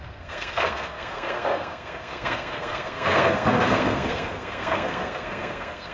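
Blasted rock pouring from a Volvo L260H wheel loader's side dump bucket into a dump truck's steel bed: a rough, rumbling clatter that starts about half a second in, swells to its loudest around the middle with a few heavier thuds, and fades near the end.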